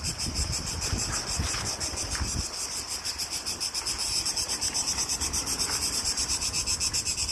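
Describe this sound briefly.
Chorus of cicadas in the trees: a really loud, high-pitched buzz with a fast, even pulse that holds steady throughout.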